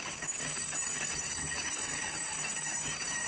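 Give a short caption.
Temple bells ringing without pause in a dense metallic jangle, with a low, regular pulse underneath. It starts suddenly.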